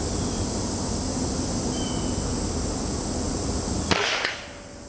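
Hatsan Model 95 .25-calibre spring-piston air rifle firing a single shot about four seconds in, a sharp crack over a steady hiss with a high insect buzz.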